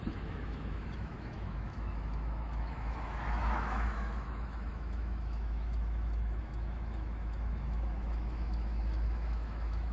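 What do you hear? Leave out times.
Road noise heard from inside a moving car: a steady low rumble of engine and tyres in traffic.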